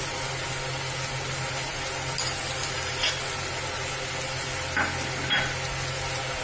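A spoon clicking four times against a nonstick kadai, loudest twice about four and a half to five and a half seconds in, as tomato sauce is added and butter-fried prawns are stirred. Under it runs a faint steady sizzle from the still-hot pan, its gas already turned off.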